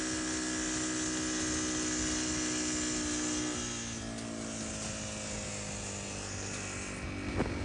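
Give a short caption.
ATV (quad bike) engine running steadily while riding along a road.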